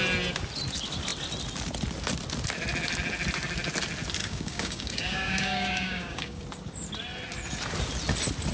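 Zwartbles sheep bleating about five times, each call short and quavering, a second or two apart, over scattered small knocks and rustles.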